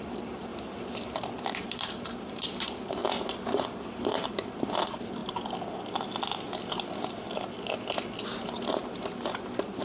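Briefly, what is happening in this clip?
Biting into and chewing a crispy KFC fried chicken drumstick.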